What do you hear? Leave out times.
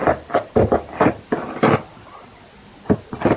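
Short, faint rustles and taps from a baby handling a paper tissue box and pulling out tissues.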